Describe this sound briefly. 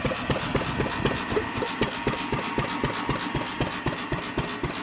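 Fairbanks Morse ZC stationary gas engine running steadily, with an even, rapid exhaust beat.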